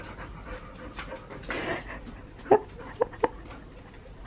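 A dog whining: three short whines, the first about two and a half seconds in.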